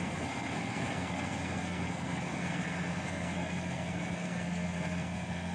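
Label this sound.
combine harvester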